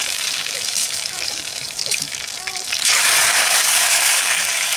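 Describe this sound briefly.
Sweet potato slices dropped into hot oil in a metal pot, the oil sizzling loudly as they fry.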